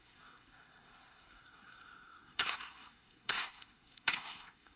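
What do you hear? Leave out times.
A hand hoe striking into hard, dry, pebbly soil.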